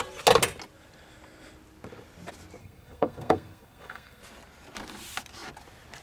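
Car body panels being handled on a Nissan Leaf, as its charge-port lid is shut and its hood is opened. There is a sharp clunk about half a second in, then two knocks close together a little past three seconds and a fainter one near five.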